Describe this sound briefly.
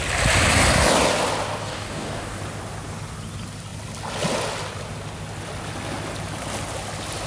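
Small waves washing up on a pebble shore, over a low rumble of wind on the microphone.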